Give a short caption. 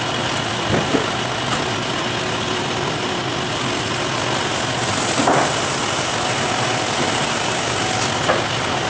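Electric Wood-Mizer LT50 band sawmill running steadily, with a few short sharp knocks.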